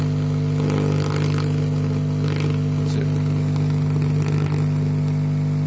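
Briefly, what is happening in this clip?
Woofer in a plywood enclosure with a Tesla-valve port, driven by a steady low bass test tone around 40 Hz, just below the port's tuning. It sounds as a steady buzzing hum with many overtones, and air pulses through the valve port.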